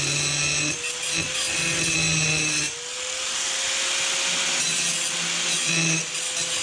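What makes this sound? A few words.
angle grinder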